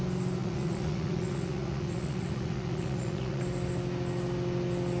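Steady drone of a distant Cessna 182 Skylane skydiving plane's piston engine and four-bladed propeller as it flies overhead.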